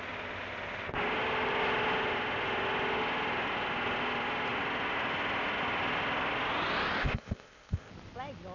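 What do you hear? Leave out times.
Steady hiss of an old optical film soundtrack.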